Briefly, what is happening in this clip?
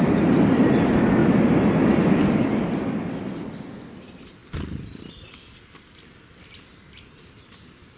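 Birds chirping over a steady low city rumble.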